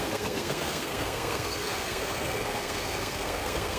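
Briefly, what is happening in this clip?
Freight train of boxcars rolling past close by: a steady rumble and rattle of steel wheels on rail, with rhythmic clickety-clack at times as the wheels cross rail joints.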